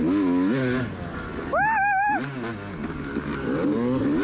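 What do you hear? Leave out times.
Off-road racing dirt bike's engine revving up and down as it is ridden hard, the pitch rising and falling with each throttle change.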